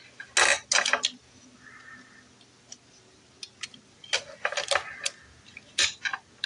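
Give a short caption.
Small plastic toy-train parts, metal wheels and a screwdriver being handled and set down on a hard tabletop: scattered clicks and knocks.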